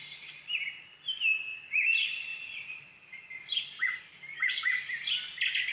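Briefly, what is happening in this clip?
Small wild birds chirping and singing in quick twittering runs of notes, almost without pause.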